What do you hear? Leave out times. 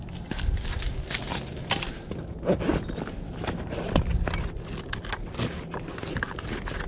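Irregular crunching, scraping and sharp clicks of a person shifting on a gravel bank and handling fishing gear.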